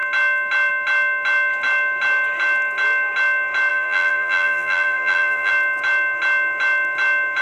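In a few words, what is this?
train horn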